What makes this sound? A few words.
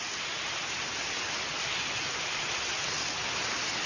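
rain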